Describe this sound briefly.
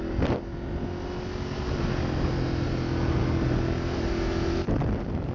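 Ducati Multistrada's V-twin engine running at low speed.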